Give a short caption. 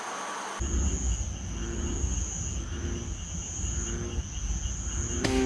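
Crickets chirring in a steady high trill.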